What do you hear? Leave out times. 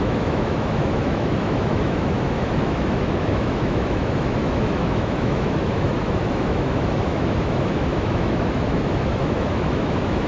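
Whitewater rushing: a river pouring over a dam spillway and churning through rocky rapids below it. A loud, deep, unbroken rush that stays the same throughout.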